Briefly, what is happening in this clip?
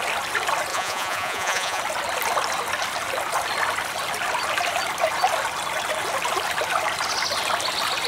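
Steady babbling of running water, like a small stream, with a few short, faint high chirps over it.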